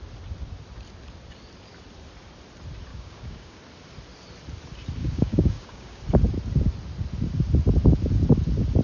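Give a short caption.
Wind buffeting the microphone in irregular gusts.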